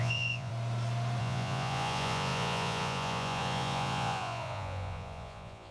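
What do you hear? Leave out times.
Toyota Land Cruiser 40-series engine working under load as the four-by-four claws up a deep muddy rut, its note rising and falling slowly with the throttle.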